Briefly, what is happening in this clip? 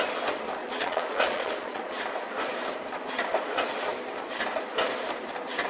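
Vertical form-fill-seal snack packaging machine running, a continuous fast clatter of many small clicks and knocks from its bag-forming, sealing and cutting mechanism.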